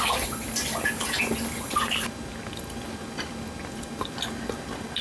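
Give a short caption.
A person chewing a mouthful of boiled pork, close to the microphone.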